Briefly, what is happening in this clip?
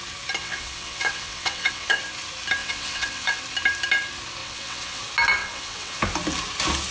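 Chopped vegetables frying in a stainless steel pan, freshly added celery and greens sizzling as they are stirred and scraped with a slotted spatula. Clicks and taps against the pan come through the sizzle.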